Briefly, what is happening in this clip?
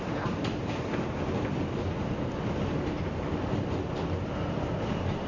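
NYC subway train running through a tunnel, heard inside the front car: a steady rumble of wheels on rail with clicks from the track.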